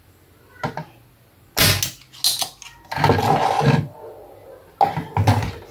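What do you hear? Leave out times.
Sharp clicks and light taps of hand tools on a computer motherboard while capacitors are desoldered.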